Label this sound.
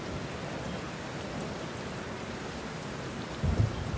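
rain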